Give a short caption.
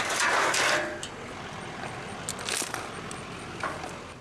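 A chain rattling and metal clanking as a steel pipe ranch gate is unchained and opened.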